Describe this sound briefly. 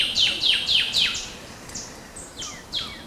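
Woodland songbirds.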